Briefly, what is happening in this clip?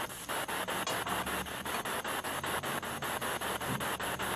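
Spirit box scanning through radio stations: a steady static hiss chopped into rapid, even pulses by the sweep, with a few sharp clicks.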